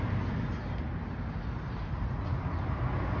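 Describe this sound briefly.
Steady low rumble of outdoor background noise.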